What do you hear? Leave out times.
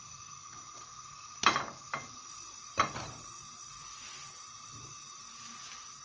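Yeast-dough bishi frying in hot oil in a pan: a steady sizzle, broken by about four sharp clicks.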